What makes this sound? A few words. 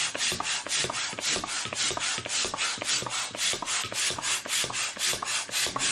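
balloon pump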